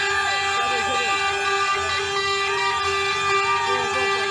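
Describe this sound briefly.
Truck air horns sounding in a long, unbroken chorus of several held tones as lorries pass, with people shouting over them.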